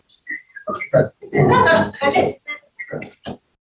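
Indistinct voices with no clear words: short vocal sounds and murmurs, with a louder, rougher vocal burst around two seconds in.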